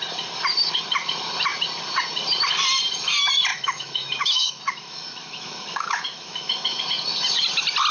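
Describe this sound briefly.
Recorded bird calls played loud through a pair of Titan 10 W horn tweeters during a sound test of these night-bird lure speakers. Rows of short, sharp calls are broken by three long trills, and the speaker calls the sound piercing enough to hurt the ears.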